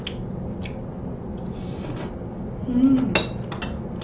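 Eating utensils clicking and clinking against a stainless steel pot and bowl: a handful of scattered light taps, the loudest few about three and a half seconds in.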